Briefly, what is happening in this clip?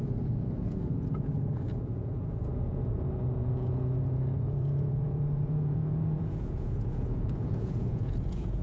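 2014 VW Golf VII R's turbocharged 2.0-litre four-cylinder engine, heard inside the cabin over road and tyre rumble, pulling hard at high revs.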